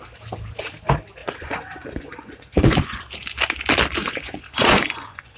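Irregular rustling, crinkling and a few knocks from handling: a phone moved about over cloth and cardboard.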